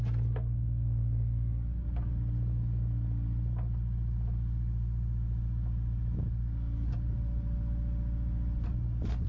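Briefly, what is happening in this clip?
Kubota KX057-4 excavator's diesel engine running steadily under hydraulic load while its log-splitter attachment grabs and positions a log.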